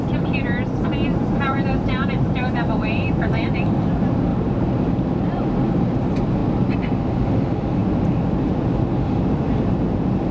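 Jet airliner cabin noise: the steady, loud roar of the engines and the air rushing past the fuselage, heard from inside the cabin.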